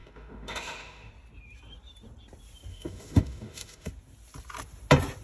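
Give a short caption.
Hands handling tools over the hybrid battery's metal casing: light rustling.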